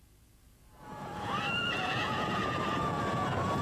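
About a second of silence, then horses neighing over a rising din of hooves and movement, the neighs drawn out and overlapping.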